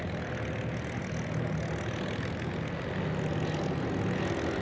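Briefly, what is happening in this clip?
Radial piston engines of a B-17 Flying Fortress and two Douglas C-47 Dakotas droning past in formation, growing louder as they pass overhead.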